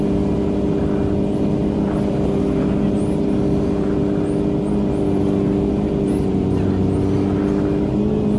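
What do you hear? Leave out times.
Steady drone of the bucket truck's engine running.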